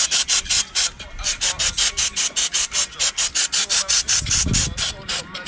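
Aerosol chain lube sprayed onto a motorcycle drive chain, hissing in rapid short pulses about five times a second, with a dull low thump about four and a half seconds in.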